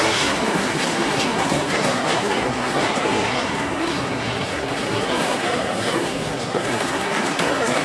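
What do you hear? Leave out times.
Double-stack intermodal freight train's well cars rolling past at a grade crossing: a steady rumble and clatter of steel wheels on the rails.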